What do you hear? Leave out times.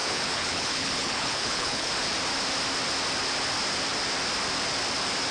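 Electric motor and APC 5.5x4 propeller of a J-Power Sky Surfer RC glider running at a steady pitch, recorded by a camera on the plane itself under heavy wind rush over the microphone.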